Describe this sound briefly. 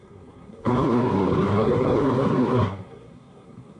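Large-nozzle propane plumbing torch burning with a loud, steady rushing noise as it heats copper for brazing.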